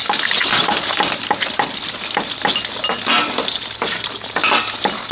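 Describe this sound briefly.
Live crabs clicking and scraping against a stainless steel bowl as hands sort through the pile and work on their legs and claws.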